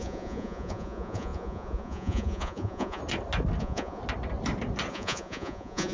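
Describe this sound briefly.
A bunch of car keys jangling and clicking as a key is worked into the trunk lock of a 1974 Ford Gran Torino and turned.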